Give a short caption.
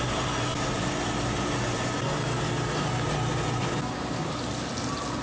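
Steady hissing of chicken deep-frying in hot oil.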